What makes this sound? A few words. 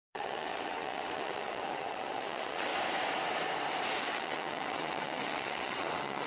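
train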